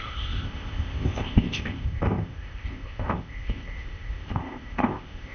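Safari truck driving over a rough dirt track: a steady low engine rumble with scattered knocks and rattles from the vehicle as it bumps along.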